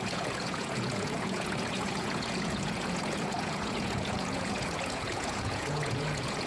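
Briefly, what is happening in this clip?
Small garden waterfall spilling over rocks into a raised pond, a steady trickling and splashing of water.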